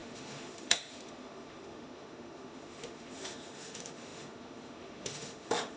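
A metal fork clinking against the metal basket of a Ninja air fryer while chicken pieces are turned, with a sharp clink about half a second in, another near the end, and a few lighter taps between.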